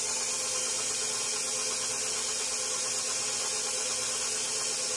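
KitchenAid Professional 5 Plus stand mixer running steadily, its wire whip beating a soap mixture in the steel bowl.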